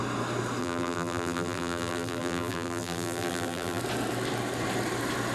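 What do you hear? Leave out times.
Handheld gas blowtorch burning with a steady hiss as it sears thick pieces of bluefin tuna in a frying pan.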